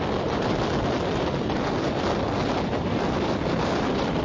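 Wind buffeting a microphone held out of a moving passenger train's window, over the train's steady rolling noise.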